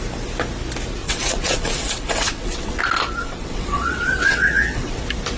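Spice shaker jar clicking and tapping as onion powder is shaken out into a palm, with a short high whistle-like note about two thirds of the way through.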